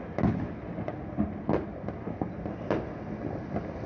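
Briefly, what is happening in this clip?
New Year fireworks and firecrackers going off across the city: many scattered bangs and cracks at irregular intervals, a few noticeably louder than the rest.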